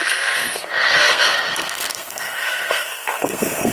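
Wind noise on a handheld microphone, then light, irregular clicks of footsteps and handling as the walker moves along the path, with breathing close to the microphone.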